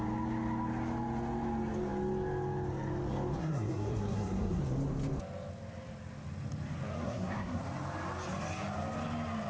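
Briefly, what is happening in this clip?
Drift cars sliding with engines held high in the revs and tyres squealing.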